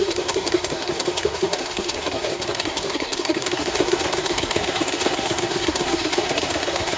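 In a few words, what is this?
sewing machine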